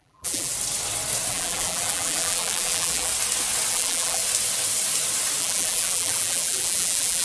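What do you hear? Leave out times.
Shower water running.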